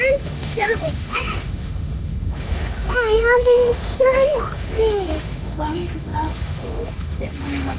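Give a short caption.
Children's voices calling and chattering on and off as they climb, over a steady low outdoor rumble of wind and water.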